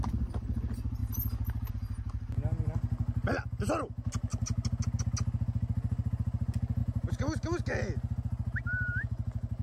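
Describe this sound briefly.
Motorcycle engine running steadily at low speed.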